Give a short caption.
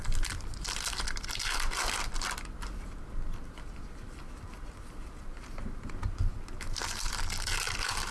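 Foil trading-card pack wrapper crinkling and being torn open, with cards being handled between.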